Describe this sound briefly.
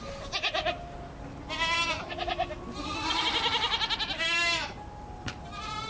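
Goats bleating: about seven separate calls, several with a quavering, wavering pitch.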